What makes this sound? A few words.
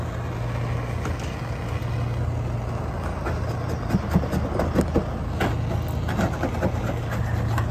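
propane torch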